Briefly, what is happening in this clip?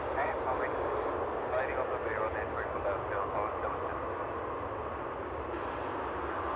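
Airbus A380 jet engines (Rolls-Royce Trent 900s).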